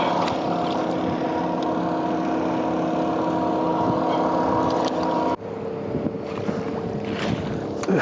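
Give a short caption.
A boat motor running steadily.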